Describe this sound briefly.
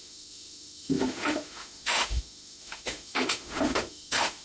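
Metal shovel scraping and digging into dry, stony dirt and throwing it, in a run of irregular scrapes and crunches, some much louder than others.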